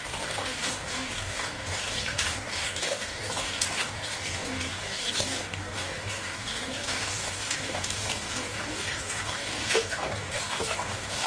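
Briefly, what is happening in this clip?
Kitchen tap running into a sink while lettuce leaves are washed by hand, with irregular splashing of water and leaves being moved about.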